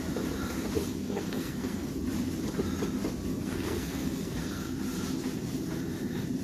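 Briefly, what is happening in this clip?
Steady low room hum with faint rustling and a few soft clicks from chest compressions on a CPR training manikin covered by a sheet and a plastic drape.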